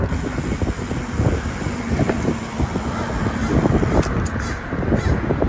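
Wind buffeting the microphone of a camera carried on a moving bicycle: a continuous, unsteady low rumble.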